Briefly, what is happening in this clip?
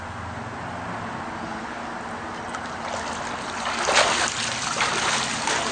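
Water splashing and sloshing as a swimmer moves through a pool.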